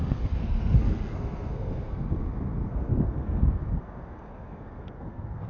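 Wind buffeting the microphone in gusts: a rough, uneven low rumble that drops away about three and a half seconds in.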